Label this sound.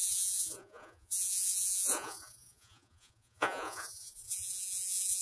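airbrush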